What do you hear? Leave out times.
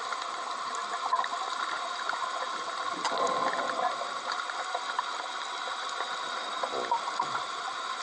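Underwater ambience picked up through a camera housing: a steady low hiss, with scattered soft gurgles and a few sharp clicks.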